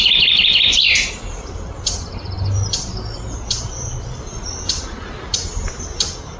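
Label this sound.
bird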